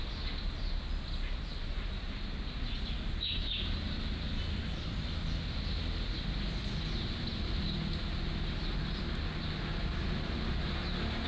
林投村, Penghu County - In front of the temple
In front of the temple tree, Traffic Sound, Birds singing
Penghu County, Husi Township, 204縣道, October 2014